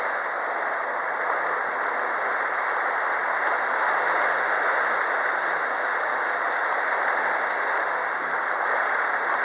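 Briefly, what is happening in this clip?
Steady rush of water along the hull and wake of a motor yacht under way at sea, with the boat's engine a faint low hum underneath.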